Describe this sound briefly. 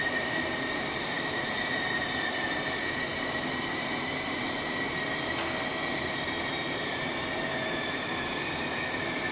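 Gylet hydraulic elevator travelling down, its drive giving a steady whine of several high tones that drift slowly in pitch.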